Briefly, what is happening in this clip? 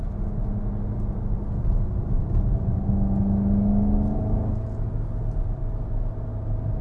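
A 2017 Volkswagen GTI's 2.0-litre turbocharged four-cylinder engine pulls up a winding road, heard from inside the cabin over steady road and tyre rumble.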